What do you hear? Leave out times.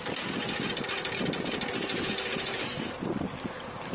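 Fishing reel working under load as an angler fights a fish on a bent trolling rod, clicking and whirring in several spells with short pauses between, over wind and water noise.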